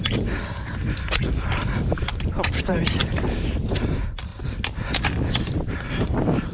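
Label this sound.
trekking poles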